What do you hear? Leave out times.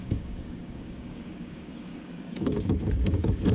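Cordless screw gun running in short bursts as it drives a screw.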